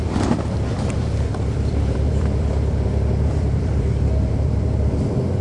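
Caterpillar C13 ACERT diesel engine of a NABI 40-SFW transit bus running under way, a steady low drone heard from on board. A brief sharp click comes about half a second in, and the deepest part of the drone drops away near the end.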